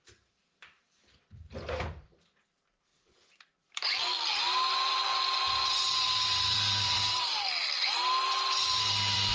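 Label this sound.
angle grinder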